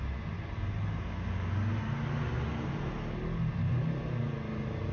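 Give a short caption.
Electric heat gun running, its fan blowing hot air onto heat-shrink tubing around an ignition coil.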